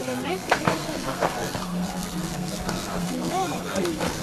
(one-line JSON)
{"title": "Crete, Samaria Gorge, rest area - hikers resting", "date": "2012-09-29 13:01:00", "description": "active place, lots of hikers resting, having lunch, kids playing, a hornet trapped in a plastic bottle.", "latitude": "35.29", "longitude": "23.96", "altitude": "341", "timezone": "Europe/Athens"}